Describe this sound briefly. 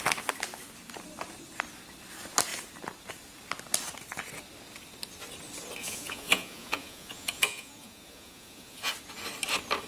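Irregular sharp clicks and small snaps of rubber loom bands being pushed down and stretched over the plastic pegs of a Crazy Loom.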